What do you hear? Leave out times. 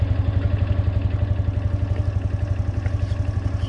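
A few clicks and knocks.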